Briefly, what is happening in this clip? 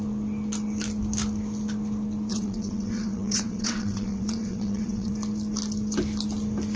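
Red fox chewing food off the ground.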